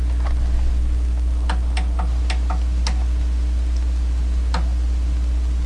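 A few light clicks and taps at irregular intervals, most of them in the first three seconds, over a steady low hum.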